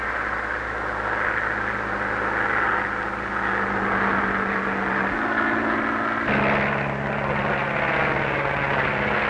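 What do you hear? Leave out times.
Biplane engine droning steadily in flight, its pitch shifting a few times.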